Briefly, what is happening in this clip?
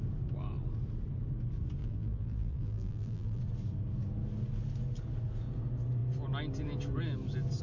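Steady low drone inside the cabin of a moving 2020 Mercedes-AMG CLA 45: its 2.0-litre turbocharged inline-four and road noise.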